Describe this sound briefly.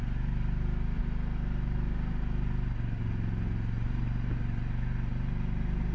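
Engine on a fishing boat running steadily with a low, even hum.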